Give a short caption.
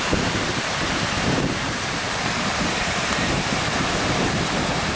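Ocean surf washing on a beach with wind buffeting the microphone in low, uneven gusts.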